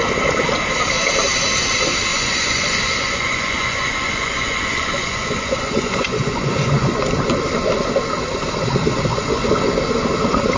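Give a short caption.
Scuba regulator breathing heard underwater.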